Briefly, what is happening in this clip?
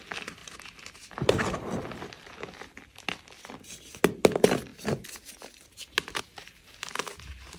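Hands crushing and crumbling soft blocks of gym chalk in a tub of chalk powder: irregular dry crunches, with softer squeezing crumbles in between.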